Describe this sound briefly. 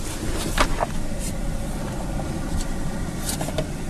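Chinese diesel air heater running just after start-up: a steady low hum from its blower and burner, with scattered clicks and knocks through it.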